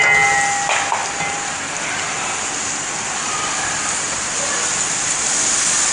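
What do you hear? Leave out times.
Blended tomato purée sizzling in hot oil in a deep pan while being stirred with a spatula, a steady hiss.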